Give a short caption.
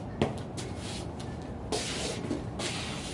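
UGG sheepskin boots tapping and scuffing on a concrete floor.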